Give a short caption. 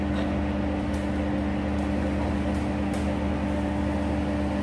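Steady machine drone at one constant pitch, with a low hum beneath, typical of an idling engine.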